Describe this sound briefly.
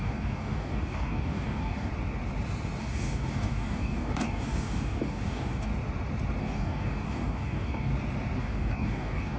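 Running noise of an E6 series Shinkansen train with Hitachi IGBT inverter drive: a steady low rumble of the train in motion.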